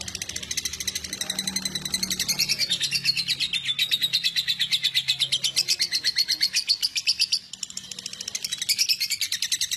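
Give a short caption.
Fischer's lovebird singing its long ngekek: an unbroken, very fast, high chattering trill that dips briefly a few times. It is sung in the stuttering style Indonesian keepers call "konslet".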